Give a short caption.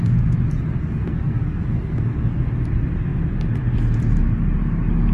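A steady low hum with a few faint ticks scattered over it.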